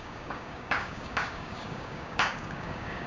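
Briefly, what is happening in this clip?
Chalk writing on a chalkboard: a string of short, separate strokes and taps.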